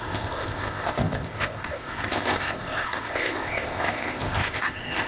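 Skateboard wheels rolling over concrete with a low rumble, broken by sharp clacks of the board: one about a second in, one about two seconds in, and two close together near the end.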